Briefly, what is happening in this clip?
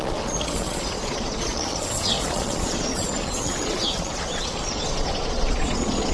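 Garden water fountain running steadily, with small birds chirping in short high notes throughout.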